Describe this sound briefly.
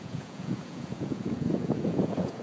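Wind buffeting the microphone in gusts.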